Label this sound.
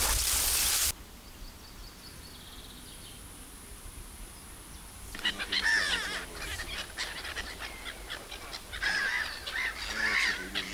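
gull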